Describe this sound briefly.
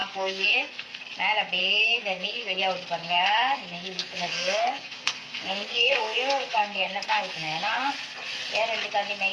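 Metal spatula stirring and scraping thick curry gravy as it simmers and sizzles in a pan, stroke after stroke, with a wavering squeal as it rubs the pan.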